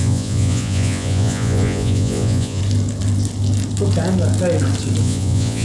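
Fish pieces shallow-frying in oil in a pan on a gas burner, with a crackling sizzle. Underneath runs a low pulsing hum.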